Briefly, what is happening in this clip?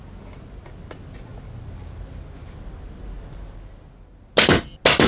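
A rag rubbing on a glued-up MDF strip to wipe off glue squeeze-out.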